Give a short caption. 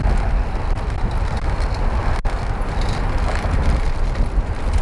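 Wind buffeting a helmet-mounted camera's microphone while riding a bicycle, a loud, steady rumbling rush with no break.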